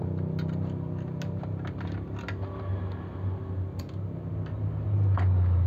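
Light clicks and taps as a car head unit's circuit board and sheet-metal chassis are handled during disassembly, with a sharper click at the start and another about four and a half seconds in, over a low steady hum.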